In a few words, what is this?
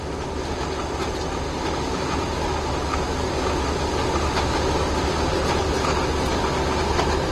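vehicle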